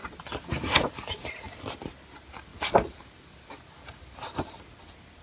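Pages of a CD album's photo book being turned by hand: faint paper rustling and soft taps, with a sharper tap about three seconds in.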